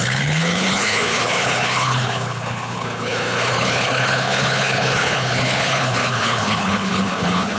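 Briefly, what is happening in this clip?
Off-road 4x4 engines revving hard in a mud pit, the revs rising and falling again and again as the vehicles claw through mud and climb the banks, over a broad rushing noise.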